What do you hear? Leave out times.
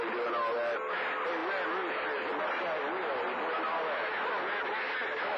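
CB radio receiving channel 28 skip: several distant stations talk over one another through static and fading, and the voices are garbled and unintelligible.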